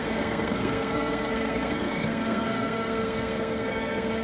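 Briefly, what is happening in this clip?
Dazzini TCI260VH quarry chain saw running steadily while its cutting chain digs a vertical cut through sandy ground: a constant machine drone with a steady whine, holding the same pitch and level throughout.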